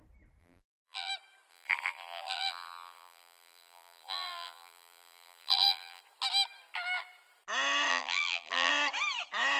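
A flock of flamingos honking in scattered short calls. About seven and a half seconds in, a much louder, rhythmic run of honking calls takes over, about two a second.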